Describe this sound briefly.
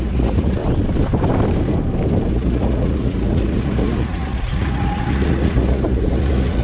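Steady rumble of a moving vehicle with road and wind noise.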